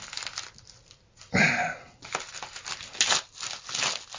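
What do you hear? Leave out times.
A mailing envelope being slit open with a knife and handled: its paper crinkles and rustles in short, irregular scrapes as the blade cuts along it.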